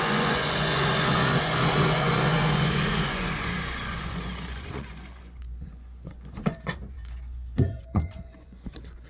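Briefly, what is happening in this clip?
Jigsaw cutting through the ambulance's thick roof to make the opening for a vent fan.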